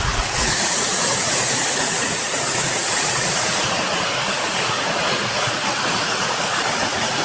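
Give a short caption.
Millomeris waterfall running steadily.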